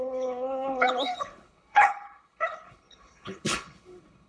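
Husky vocalizing: a held, slightly wavering howl-like call of about a second, then a sharp bark about two seconds in and a shorter yelp after it, with a brief noisy burst near the end.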